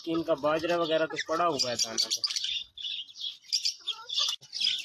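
Flock of budgerigars chattering and chirping in a wire-mesh cage, many short high chirps overlapping.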